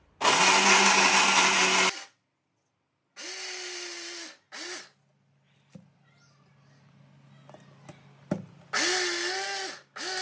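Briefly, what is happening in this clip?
Electric mixer grinder grinding roasted nuts and seeds to powder in a large jar, run in pulses.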